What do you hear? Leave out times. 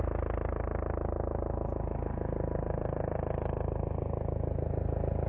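Aircraft flying overhead, its engine noise growing steadily louder and more hissing as it comes closer.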